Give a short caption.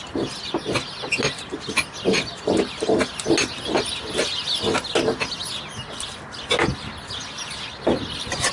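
Scattered short taps and knocks from dough being rolled and handled on a wooden board, with birds chirping and clucking in the background.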